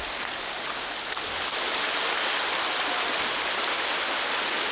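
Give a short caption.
Shallow, rocky mountain river rushing over stones.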